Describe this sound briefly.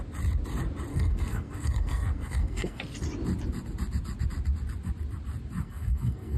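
Derwent colour pencil shading on calico laid over sandpaper: a faint rubbing of quick, repeated back-and-forth strokes.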